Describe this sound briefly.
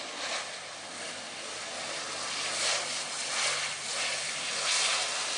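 ATR 72-600 twin turboprop, with Pratt & Whitney PW127-series engines and propellers, running at high power as it rolls past on the runway.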